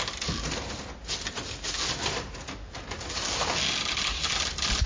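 Peeled willow wicker rods rustling and clicking against each other and the basket as a fresh rod is taken up and handled in the weave, with one short low knock near the end.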